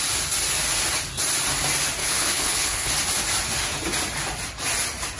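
Aluminium foil crinkling and rustling as a sheet is laid over a roasting tray and pressed down around its edges, with a sharper crackle just under one and a half seconds in.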